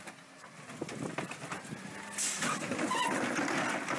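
Geesink Norba rear-loading garbage truck running, with a steady low engine hum. A sharp knock at the start and a busier stretch of clanks and rattles in the second half come from the bin lifter and a plastic wheelie bin.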